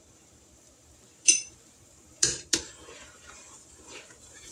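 A metal utensil clinking against an enamelled cooking pot as dumplings are pushed down into boiling broth: one ringing clink about one and a half seconds in, two sharper knocks close together a second later, then softer clatter.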